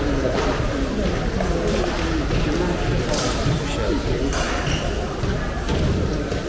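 Indistinct chatter of many visitors echoing in a large hall, with no single voice standing out, and occasional knocks or footsteps scattered through it.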